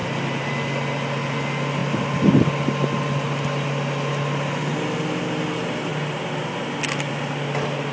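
Crane engine running at a steady low hum, with a short knock about two and a half seconds in and a brief click later on.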